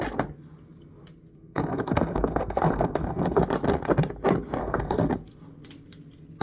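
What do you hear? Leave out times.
Rustling and crackling handling noise close to the microphone, coming in four stretches with quiet gaps between them.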